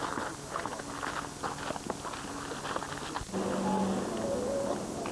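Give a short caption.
Footsteps on a gritty dirt path, with clicks from handling the camcorder.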